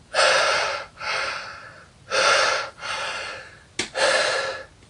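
A man breathing hard in and out through his open mouth, three quick breath pairs with a short click before the last, panting to cool the burn of a Carolina Reaper chili pepper.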